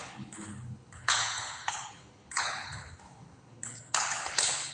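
Table tennis rally: the ball clicking off the rubber bats and bouncing on the table, about eight sharp hits in five seconds at an uneven pace, each with a short ringing tail.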